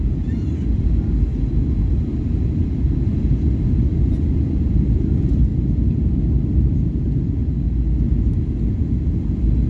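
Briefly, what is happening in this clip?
Steady low rumble of a Boeing 737-800 cabin in flight on approach, heard from a window seat over the wing: the CFM56-7B engines and the rush of air over the airframe with the flaps extended.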